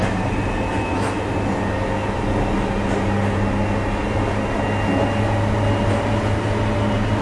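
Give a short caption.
JR Hokkaido 733 series 3000 EMU running, heard from inside a motor car: the traction motors give a whine that rises slowly in pitch as the train gathers speed, over a steady rumble of wheels on the rails.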